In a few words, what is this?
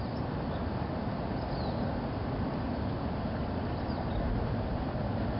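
ambient noise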